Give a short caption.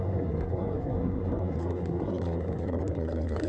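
Motorcycle engine running at road speed, with heavy wind noise on the bike-mounted microphone.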